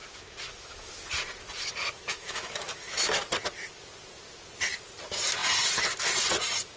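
A game figure of a cat scraping and rubbing against the moulded tray of a board game box as it is worked loose from its slot by hand, with a sharp click about three seconds in and a longer stretch of rubbing with another click near the end.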